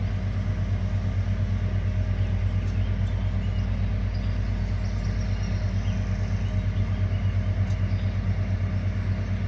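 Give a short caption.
Steady low drone of the river car ferry's engine running as it crosses toward the ramp, with small birds chirping over it.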